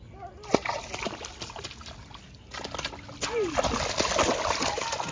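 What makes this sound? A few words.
fish splashing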